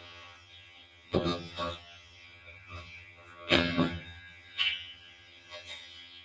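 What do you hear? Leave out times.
Ceramic plates clinking and knocking against each other and the stovetop as they are handled, in several short separate clatters.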